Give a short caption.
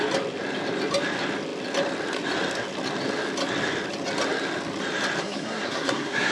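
Road bike drivetrain under load on a steep climb: the chain running over the gears with a steady run of short mechanical ticks and a faint whine.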